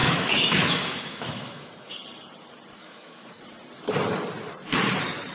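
Basketball shoes squeaking on a gym floor in several short, high squeals, with a few echoing thuds of a basketball bouncing.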